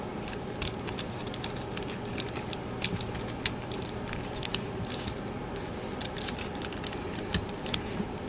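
Hard plastic parts of a model kit clicking and scraping against each other as they are handled and pressed together by hand: many small, irregular clicks.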